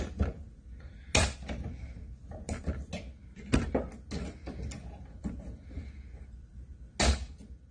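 Sharp clicks and small knocks of a cutting tool biting and scoring at a plastic graphics-card fan blade, spaced irregularly, the loudest about a second in, about three and a half seconds in and near the end.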